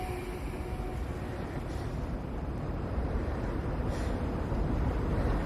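Low rumbling noise with no tune or beat, slowly growing louder.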